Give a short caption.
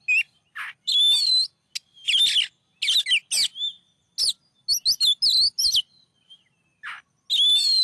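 Oriental magpie-robin singing loudly.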